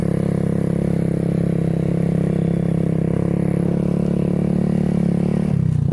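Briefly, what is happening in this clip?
Small motorcycle engine running steadily close to the microphone.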